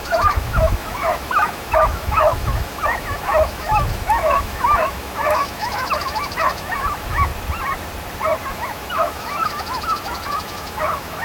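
A pack of hounds in full cry on a hare's trail: many short, overlapping yelping bays from several dogs at once, going on without a break.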